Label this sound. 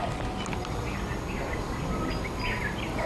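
birds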